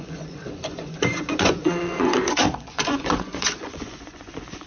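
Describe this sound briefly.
Fabric and lace being handled at a Brother F420 sewing machine: soft rustling and scattered clicks.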